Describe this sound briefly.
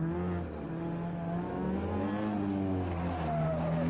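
Škoda Fabia rally car's engine revving hard, its note swinging up and down again and again through gear changes and lifts. After a break the engine runs steadier.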